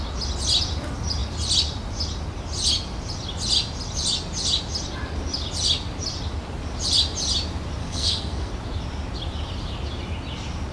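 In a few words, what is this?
pencil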